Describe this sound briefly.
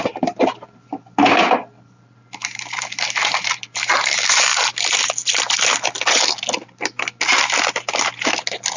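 Plastic shrink wrap crinkling and tearing as a sealed Upper Deck Premier card tin is unwrapped, with scattered clicks and knocks from the tin being handled.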